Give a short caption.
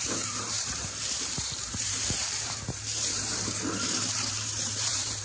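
Dry grass and brush rustling and crackling with many small snaps, under a steady wash of wind noise on the microphone.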